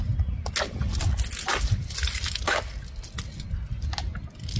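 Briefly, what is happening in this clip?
Low wind rumble on the microphone with scattered taps and clicks as a Victorinox Yeoman pocketknife is struck at a plastic water bottle.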